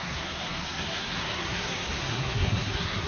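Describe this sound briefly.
Small waves lapping on a sandy shoreline.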